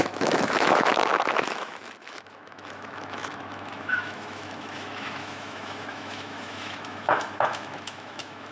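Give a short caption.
A wire whisk beats thick donut batter in a glass bowl.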